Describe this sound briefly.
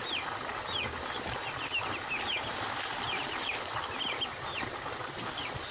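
A brood of ducklings peeping.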